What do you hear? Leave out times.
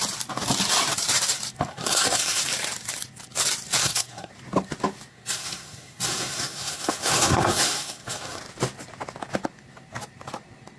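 Plastic and paper food packaging rustling, crinkling and tearing as groceries are unpacked and handled, with scattered knocks.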